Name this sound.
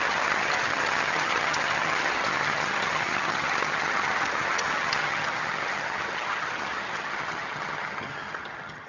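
audience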